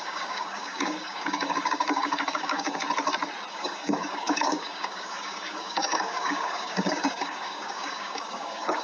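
Scattered computer keyboard keystrokes and clicks, a few seconds apart, over a faint steady background hiss.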